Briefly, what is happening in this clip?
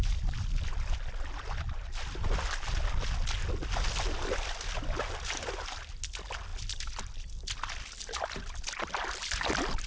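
Footsteps sloshing and splashing through shallow floodwater as a person wades along, over a low rumble of wind on the microphone.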